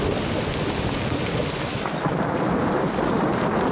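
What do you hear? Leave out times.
Heavy thunderstorm rain pouring down and drumming on a tarp shelter, with thunder rumbling.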